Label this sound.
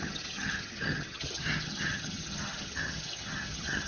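noise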